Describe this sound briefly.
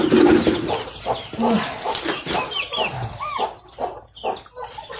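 Chickens clucking: many short high calls, with scattered sharp clicks.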